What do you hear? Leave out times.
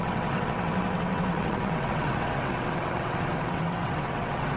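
John Deere 500C backhoe loader's four-cylinder diesel engine running steadily while the backhoe boom and bucket are worked, its tone shifting briefly a couple of times.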